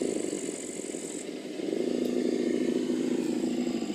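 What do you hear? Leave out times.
SENSE Innovations ESS-One+ sound module in an Axial SCX10 RC crawler playing a simulated engine.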